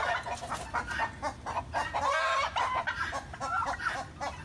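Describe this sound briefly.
Chickens clucking and calling.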